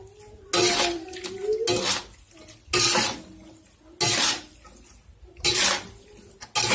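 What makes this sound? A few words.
spatula and wok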